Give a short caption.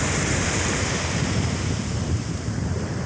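Surf washing on a sandy shore, its hiss swelling and fading several times, with wind rumbling on the microphone.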